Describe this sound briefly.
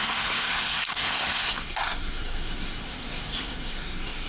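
Beaten eggs hitting a hot oiled griddle on a camp stove.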